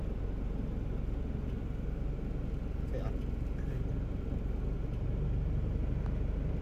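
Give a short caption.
Jeep Wrangler on the move, a steady low rumble of engine and road noise.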